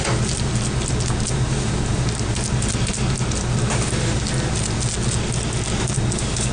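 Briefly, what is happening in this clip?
Hands pressing sticky rice pilaf stuffing into the pocket of a raw chicken breast: faint, irregular squishing and patting with many small clicks, over a steady low hum.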